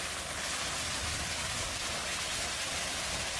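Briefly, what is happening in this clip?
Steady hiss of splashing water from a small garden fountain, growing slowly louder, with a few faint distant voices.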